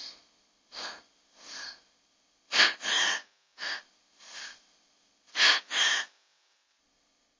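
A woman breathing hard with strain, a ragged run of short breaths in and out, loudest in two pairs of sharp gasps about two and a half and five and a half seconds in.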